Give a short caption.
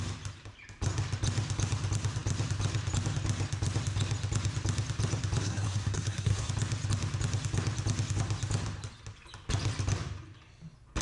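Speed bag being punched in fast continuous runs, the bag rebounding off its platform in a rapid drumming of thuds.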